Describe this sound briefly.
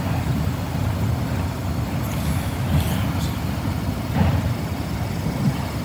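Freight train of autorack cars rolling past: a steady low rumble of steel wheels on the rails.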